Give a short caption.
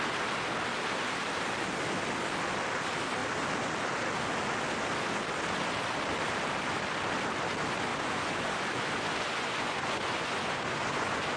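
Motorcycle riding at road speed: heavy wind rush on the microphone over the engine's steady drone.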